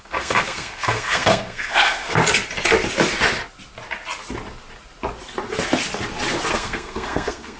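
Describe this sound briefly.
Cardboard packaging being handled on a table: irregular knocks, scrapes and rustles as the box is shifted and its lid closed.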